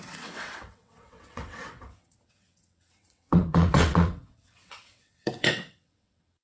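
Wooden spoon scraping through dry, crumbly panjiri in a non-stick frying pan, twice, then a quick run of sharp wooden knocks on the pan about three and a half seconds in and two lighter knocks after.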